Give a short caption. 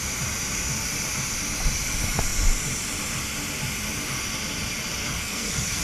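Gravity-feed paint spray gun hissing steadily with the trigger held as it sprays paint.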